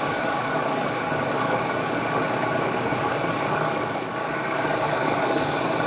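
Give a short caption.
Vertical milling machine running, its spindle turning a 3/16-inch end mill that drills a hole through a steel axle held in the vise.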